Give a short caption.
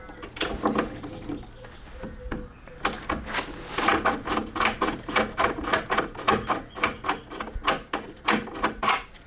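Hand-lever rivnut tool being worked to set an M10 rivnut in a steel chassis rail: bursts of rapid rasping clicks as the threaded mandrel is wound and the handles are pulled together, with short pauses between.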